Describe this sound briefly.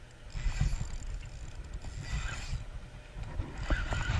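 Spinning reel cranked by hand.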